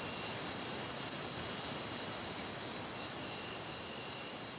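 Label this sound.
cricket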